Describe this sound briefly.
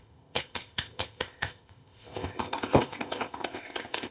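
Whisk beating eggs in a container, a run of rapid clicking strokes.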